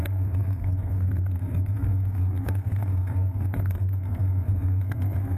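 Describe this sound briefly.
Steady low rumble of wind and road vibration picked up by a GoPro Hero 2 mounted on a bicycle's seat post while riding, with a few sharp ticks.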